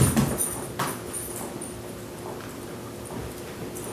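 A small dog jumping down from a recliner onto a hardwood floor. Its landing and footfalls are loudest near the start, a sharp knock comes about a second in, and then come faint ticks of its claws as it walks about.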